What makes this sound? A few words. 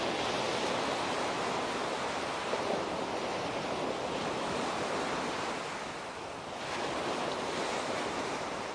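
ocean waves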